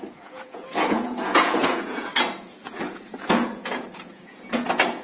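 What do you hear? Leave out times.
Heavy rusty steel blades clinking and clanking against each other and the metal luggage rack as they are stacked by hand onto a motorcycle's rear carrier, in irregular strokes, some ringing briefly. Background voices chatter throughout.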